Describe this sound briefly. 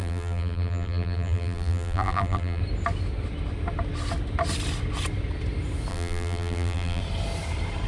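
Scania R truck's diesel engine idling steadily.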